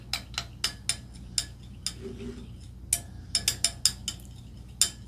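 A metal straw stirring a drink in a glass, clinking sharply against the glass about a dozen times in quick irregular runs, with a pause of about a second midway.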